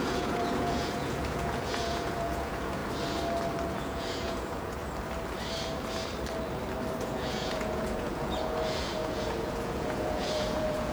London Borough of Lewisham, Greater London, UK - Foxes, Ice Cream jingles, Jays, Planes and Rain
The edge of Hither Green Cemetery. Rainy South London evening.